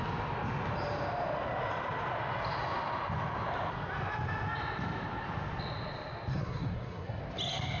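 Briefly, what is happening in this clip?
Volleyball play in a gym: the ball being struck and bouncing on the hard court, with short high squeaks and players calling out in the echoing hall.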